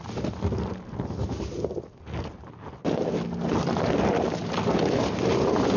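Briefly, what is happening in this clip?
Tyres of a Mercedes-Benz G 580 electric G-Class crunching over loose stones and gravel as it crawls down a rocky trail.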